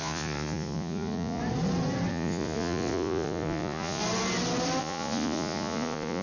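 Racing engines accelerating hard, their pitch climbing again and again in a series of rising whines, over a steady noisy rush.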